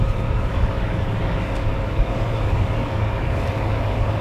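A steady low mechanical rumble with a faint constant hum.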